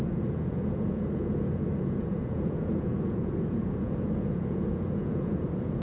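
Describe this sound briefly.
Steady low cabin roar inside a Boeing 737-700 in flight, the airflow and CFM56-7B engine noise heard from a window seat.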